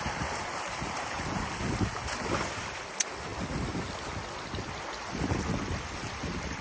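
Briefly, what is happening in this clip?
Water rushing through a breach in a beaver dam in a small canal, with wind buffeting the microphone in irregular gusts.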